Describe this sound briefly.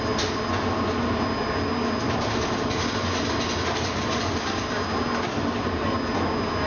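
Bakery production machinery running steadily: a continuous mechanical rattle and hum with a faint steady whine and a few sharp clicks.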